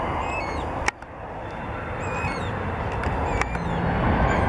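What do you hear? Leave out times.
Boeing 767-300ER freighter's twin turbofan jet engines on landing approach: a broad jet rumble growing steadily louder as the plane comes closer.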